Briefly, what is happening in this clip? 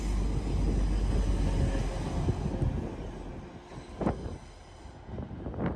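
A train running through a station: a loud, steady low rumble.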